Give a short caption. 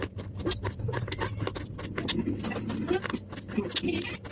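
Kitchen knife slicing shallots on a plastic cutting board.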